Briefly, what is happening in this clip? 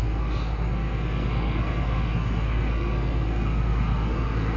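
A lorry's diesel engine and tyre noise heard inside the cab while driving: a steady low drone with an even engine hum that does not change.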